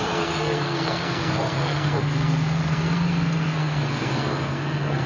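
Autograss racing cars' engines running on the dirt track, a steady engine note that rises a little about halfway through and then falls again as the cars pass and move away.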